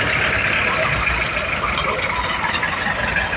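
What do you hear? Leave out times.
A jeep and a Mahindra Scorpio SUV driving slowly along a dirt track, their engines running steadily.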